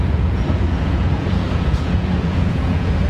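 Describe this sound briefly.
Steady low diesel engine drone of a high-reach demolition excavator working a building, mixed with city street noise, with a couple of faint knocks.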